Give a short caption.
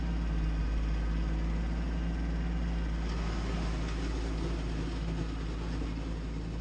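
Kubota B2601 compact tractor's three-cylinder diesel engine running steadily while working a rear blade through icy snow.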